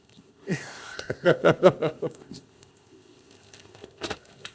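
A man laughing: a run of short bursts of laughter, each falling in pitch, lasting about a second and a half, followed by a few faint clicks.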